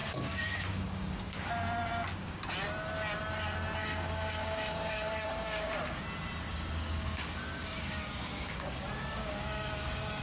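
Huina 1550 RC excavator's small geared electric motors whining in starts and stops as the cab slews and the boom and arm move, the longest run lasting about three seconds. A sharp click sounds about half a second in.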